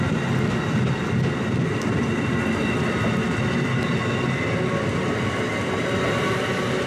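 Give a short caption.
Amtrak passenger train's stainless-steel cars passing at speed.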